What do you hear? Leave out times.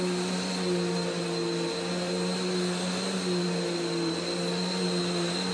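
Bernina 6100 upright vacuum cleaner running steadily on carpet, its motor giving a high, steady whine over a lower hum as it is pushed back and forth, with the brush roll sweeping the pile.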